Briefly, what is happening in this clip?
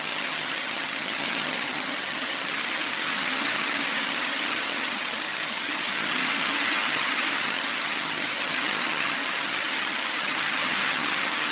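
Small sea waves breaking and washing up a sandy beach.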